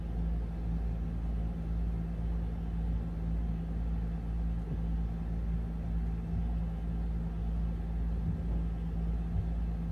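Steady low mechanical hum with one strong constant tone and a rumble beneath it, unchanging throughout.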